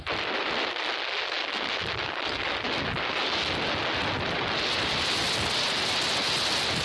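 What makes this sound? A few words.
wind noise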